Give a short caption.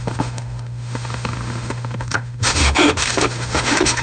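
A knife blade slitting the packing tape on a cardboard shipping box.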